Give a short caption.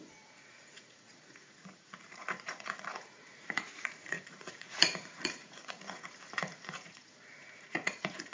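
Metal spoon stirring a thick flour-and-water batter in a glass bowl: soft wet scraping with many small clicks of the spoon against the glass, and a few louder clinks.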